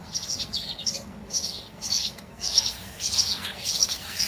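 Birds chirping in the background: a steady run of short, quick, high chirps in little clusters.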